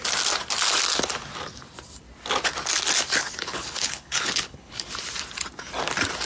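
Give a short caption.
Wrapped trading card packs crinkling and rustling in irregular bursts as they are handled and lifted out of a cardboard box.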